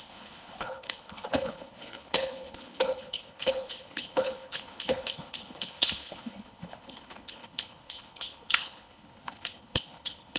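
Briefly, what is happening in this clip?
Steel being struck against flint again and again in quick strokes.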